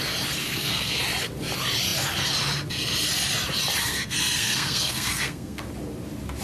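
Paint marker rubbing across black fabric in a run of drawing strokes, each a scratchy rub with short breaks between them.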